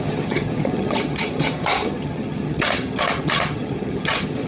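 A paper flour bag crinkling in short, irregular crackles, about ten of them, as plain flour is shaken out of it into a plastic mixing bowl.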